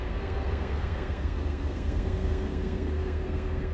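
Steady heavy rain with a constant low rumble, heard from behind rain-spattered glass. A faint steady hum comes in about two seconds in.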